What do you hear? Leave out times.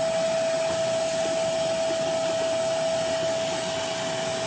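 Carpet shampooer's suction motor running steadily, a constant whine over the rush of air through its hose and hand tool.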